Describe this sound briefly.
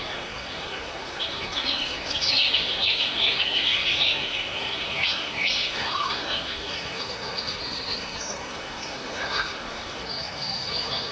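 Cicadabird calling.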